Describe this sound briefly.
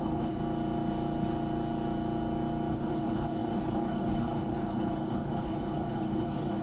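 Steady hum of an electric commuter train's onboard equipment, heard inside the car as the train slows alongside the platform and stops. The hum keeps a constant pitch throughout.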